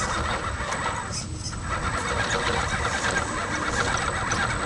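Electric RC rock crawler's motor and geared drivetrain running under throttle with a steady whine as its Cross RC Blackrock tires slip on steep rock, unable to dig in and climb.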